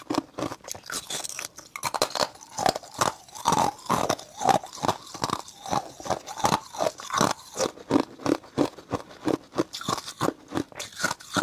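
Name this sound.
ice eating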